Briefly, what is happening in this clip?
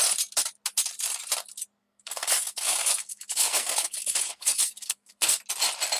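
A handful of small hard craft embellishments clinking and rattling as a hand rummages and stirs through them in a container, in three long bouts of rapid clatter with brief pauses between.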